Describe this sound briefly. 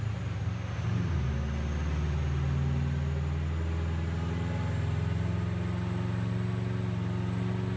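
Turbocharged Subaru Impreza flat-four engine (FP Green turbo, E85, about 25 psi of boost) making a full-throttle pull on a chassis dyno.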